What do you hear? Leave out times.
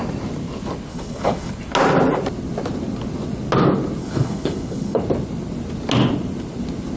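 Clicks and knocks of a screwdriver and plastic trim fasteners being worked on a Mercedes W210 rear door inner panel.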